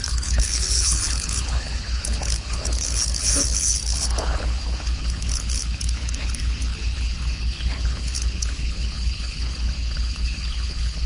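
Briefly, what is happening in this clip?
Insects buzzing steadily in high thin tones over a low rumble.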